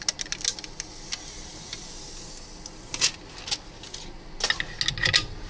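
Clicks and light metal knocks as a laminating machine's metal glass mould, with the phone glass in it, is handled and set down onto the machine's tray. There is a louder knock about three seconds in and a cluster of knocks near the end.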